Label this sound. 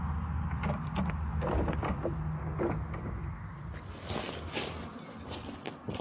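locomotive engine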